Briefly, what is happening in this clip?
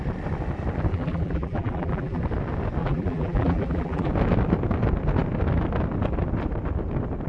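Wind rushing and buffeting over the microphone of a motorcycle dash cam on a Honda CRF300L as it rides and picks up speed, with the bike's running noise underneath.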